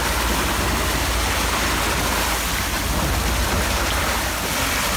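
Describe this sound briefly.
Steady wind rumble on the microphone over the rushing hiss of water streaming past the hull of a sailing yacht under way.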